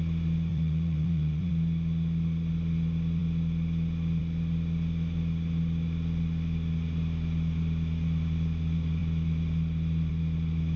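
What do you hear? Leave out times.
Light training aircraft's piston engine and propeller droning steadily at constant power, heard inside the cockpit.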